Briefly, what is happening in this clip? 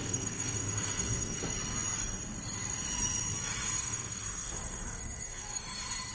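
Passenger train's wheels and brakes squealing, several high piercing tones held over the rumble of the coach on the rails, as the train slows into a stop.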